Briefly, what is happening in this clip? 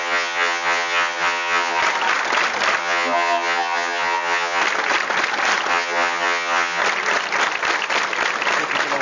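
A large theatre audience applauding steadily: a dense wash of many hands clapping.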